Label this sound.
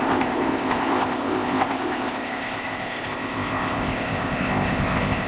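train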